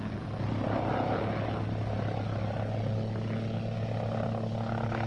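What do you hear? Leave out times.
Hughes 500C turbine helicopter flying, heard from on board.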